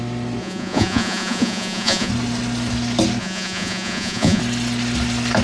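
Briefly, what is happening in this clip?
Broccoli and mixed vegetables sizzling in an electric wok as they are stirred.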